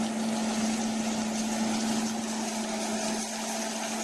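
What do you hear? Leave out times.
Salay fish frying in oil in a nonstick pan.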